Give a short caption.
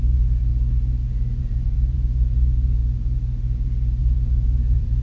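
Room tone: a steady low hum, with no distinct events.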